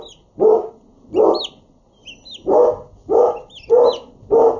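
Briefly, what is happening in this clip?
Turkey poults and a chick peeping softly in short high chirps.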